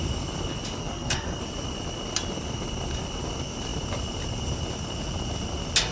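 Steady low rumble and hiss in a drifting hot air balloon's basket, with a faint high whine and a few sharp clicks, the loudest near the end.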